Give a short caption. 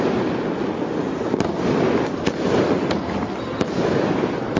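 A fireworks display.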